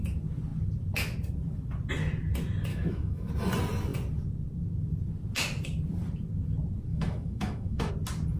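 Finger snaps: one loud, sharp snap about five seconds in, with several softer snaps or clicks scattered before and after it. Stifled, breathy laughter around the middle, over a low steady hum.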